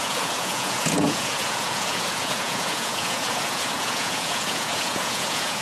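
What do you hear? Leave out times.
Steady faint outdoor hiss.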